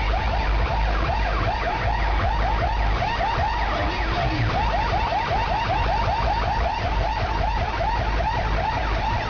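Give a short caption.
Outdoor DJ sound system playing a siren-like alarm effect.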